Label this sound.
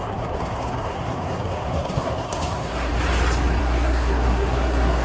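pressure washer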